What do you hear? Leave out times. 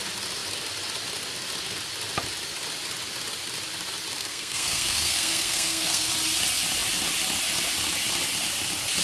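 N-gauge model trains running on a layout: a steady hissing whir of small wheels on track and little motors, with a faint motor hum underneath. It gets louder and quieter as trains pass the microphone, with sudden jumps in level at a few points.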